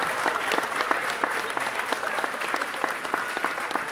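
Applause: many hands clapping in a dense, steady patter that slowly dies down.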